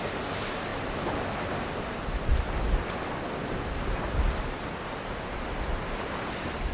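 Rough sea washing onto the shore, with gusts of wind buffeting the microphone a few times.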